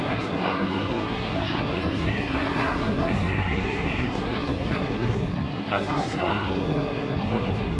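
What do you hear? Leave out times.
Surf breaking and rushing through shallow water in a steady loud wash, with wind buffeting the microphone. Bathers' voices call out now and then over it.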